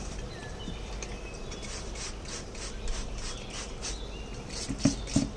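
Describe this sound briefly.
Hand spray bottle misting a dry-start aquarium.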